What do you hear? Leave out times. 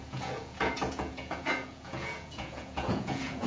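Two metal spatulas chopping and scraping kottu roti on a flat griddle.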